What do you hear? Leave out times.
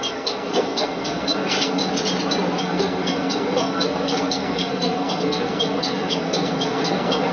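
Diesel railcar's engine humming steadily as the train rolls slowly into the station, heard from inside the car.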